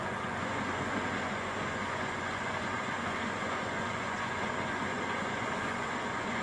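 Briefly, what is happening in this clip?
Steady mechanical hum and hiss of running reef-aquarium equipment, pumps and circulating water, unchanging throughout.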